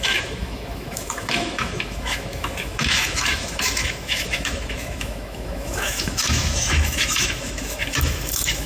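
Irregular clicks and knocks of a laptop motherboard being handled, tapping and rubbing against its plastic base casing and cables, loudest about a third of the way in and again past the middle.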